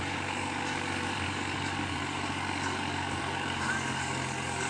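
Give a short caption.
New Holland 5510 Excel tractor's diesel engine running steadily under load while driving a rotavator through the soil.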